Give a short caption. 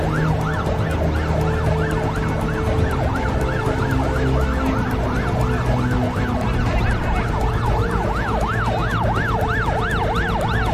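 Emergency vehicle siren sounding a fast up-and-down yelp, over the low steady running of vehicle engines.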